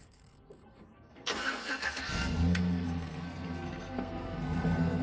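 Pickup truck engine starting: a sudden burst about one and a half seconds in as it cranks and catches, then running steadily.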